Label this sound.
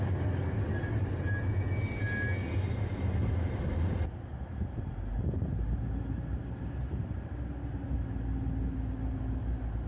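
diesel train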